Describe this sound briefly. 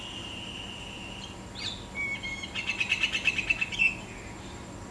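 A songbird singing: a long steady whistled note.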